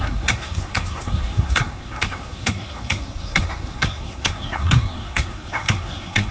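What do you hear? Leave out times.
A wooden pestle pounding roasted peanuts in a stone mortar, crushing them coarse.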